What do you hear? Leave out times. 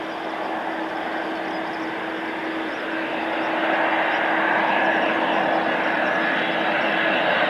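ANA Cargo Boeing 767 freighter on final approach passing low overhead.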